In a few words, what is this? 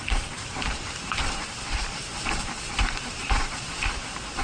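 footsteps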